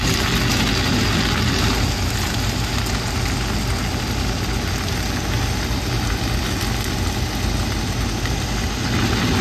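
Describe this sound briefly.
Udon noodles with cabbage, carrot and sausage sizzling in a pan, a steady hiss with fine crackles over a constant low rumble.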